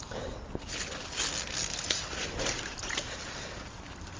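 Pond water splashing and dripping as a tangled clump of water lily roots and mud is pulled up by hand, in irregular sloshes that are strongest between about one and three seconds in.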